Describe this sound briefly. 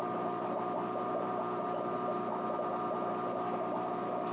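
Aquarium equipment running: a steady hum of several tones with a fine crackle over it.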